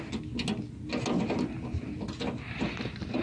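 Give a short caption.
Screwdriver turning a screw into the back of a metal PC case to refasten the side panel: irregular sharp metal clicks and scrapes.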